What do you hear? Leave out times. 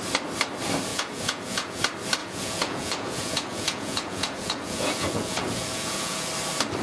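Hammer blows on a steel truck frame piece, knocking out rivets whose heads have been cut off so the shock mount comes free.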